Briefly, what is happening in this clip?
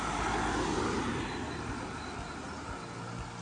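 A Škoda Superb estate car passing close by on a road.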